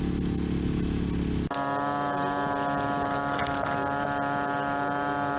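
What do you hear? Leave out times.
Steady electrical hum with a low buzz.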